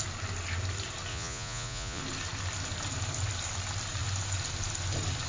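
Cabbage manchurian balls deep-frying in hot oil in a kadai: a steady, soft sizzle, with a low hum underneath and a faint tick or two.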